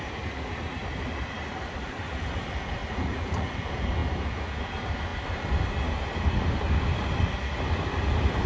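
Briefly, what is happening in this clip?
Passing trains on an electrified mainline.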